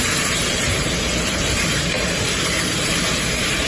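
Ground beef and onion sizzling in a nonstick frying pan while a wooden spatula stirs and breaks up the meat, with one light knock of the spatula against the pan about two seconds in.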